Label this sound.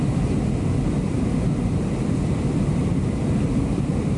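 airliner cabin noise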